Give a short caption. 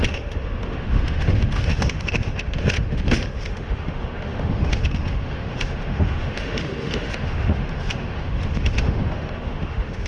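Mountain bike riding over a rough dirt trail. Irregular crackles and knocks come from the tyres and the rattling bike over the bumps, over a steady low rumble of wind on the microphone.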